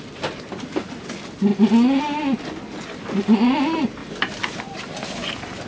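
Goat bleating twice, two wavering, arching calls of about a second each, a little under one and a half and three seconds in, over faint scattered clicks.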